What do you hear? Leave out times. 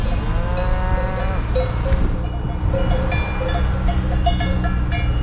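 Cowbells clanking irregularly on a herd of cattle.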